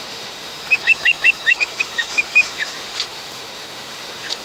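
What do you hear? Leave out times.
Osprey calling.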